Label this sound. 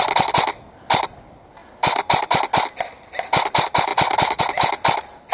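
airsoft gun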